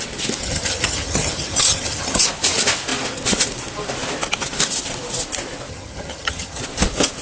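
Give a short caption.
Plastic parts of a mini projector being handled and snapped together by hand: scattered clicks and knocks.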